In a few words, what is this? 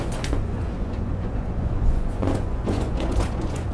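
rustling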